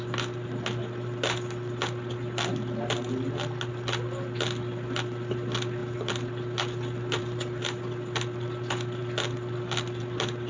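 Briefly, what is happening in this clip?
Close-miked chewing of raw, uncooked white rice.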